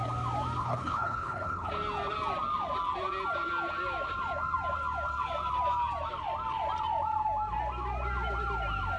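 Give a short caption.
Several emergency sirens from responding fire-and-rescue vehicles sound together: a fast repeating yelp overlapped by slower wails that rise, hold high and glide down. Underneath runs the low drone of a vehicle engine, rising and falling in pitch as it drives.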